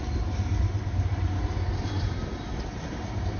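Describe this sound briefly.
A freight train of hopper cars rolling past.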